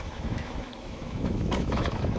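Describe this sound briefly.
Mountain bike riding dirt singletrack: tyre noise and a low rumble with many small clicks and rattles.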